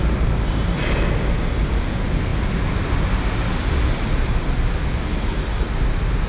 Taipei, Taiwan - The entrance to the MRT station